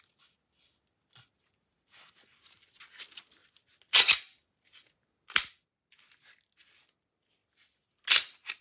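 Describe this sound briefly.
Glock 17C pistol being handled and worked on by hand: a string of sharp metal-and-polymer clicks and clacks as parts are moved and snapped into place.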